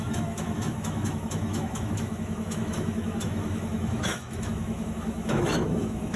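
Tyre-changing machine running with a steady low mechanical hum as a tyre is worked onto a steel wheel. A sharp clack comes about three and a half seconds in, then a short burst of noise and another click near the end.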